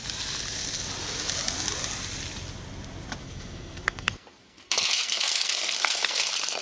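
Car tyre rolling over green floral-foam blocks and crushing them, a steady crackling crunch with a few sharp snaps. It drops away briefly about four and a half seconds in, the crunching resumes, and a few sharp cracks come near the end.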